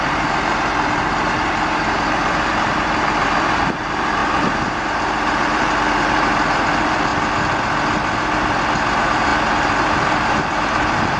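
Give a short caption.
Sterling L7500 truck's Cummins 5.9 L inline-six diesel idling steadily.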